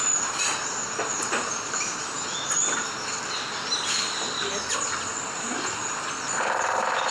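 Rainforest background of insects and bird chirps. Near the end comes a male cinnamon woodpecker drumming: a rapid roll of taps on a tree trunk, lasting about a second and a half and louder than the background. This is a display that announces his presence to any interested female.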